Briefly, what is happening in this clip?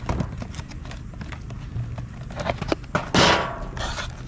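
Cardboard box and plastic packaging being handled and opened on a metal patio table as a riflescope is taken out: repeated rustling, scraping and knocks of things set down.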